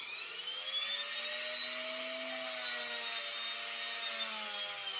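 Handheld rotary tool running at speed with a brass wire-wheel attachment, scrubbing caked black gunk off a model locomotive's wheel axle. A steady high whine whose pitch sags slightly near the end.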